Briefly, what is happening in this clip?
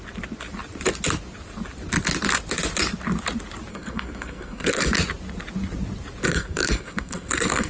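Guinea pigs chewing and nibbling a shared snack: many small crisp crunches and clicks in irregular quick runs, with light rustling of bedding as they shift about.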